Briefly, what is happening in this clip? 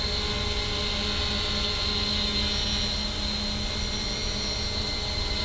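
3DR Iris+ quadcopter's four brushless motors and propellers running steadily in flight: a continuous whine with a steady hum underneath.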